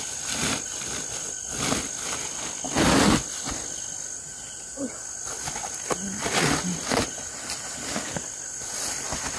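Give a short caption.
Steady high insect chirring, with rustling of leaves and a plastic sack as pumpkins are handled, and a few sharp thumps.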